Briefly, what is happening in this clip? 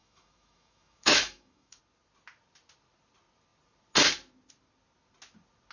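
Marushin AMT Automag gas blowback airsoft pistol firing single 8mm BBs through a chronograph.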